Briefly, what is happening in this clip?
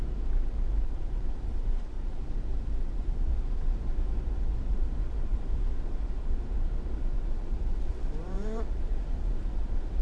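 Steady road noise heard inside a moving camper van's cabin: a constant low rumble of engine and tyres on wet asphalt.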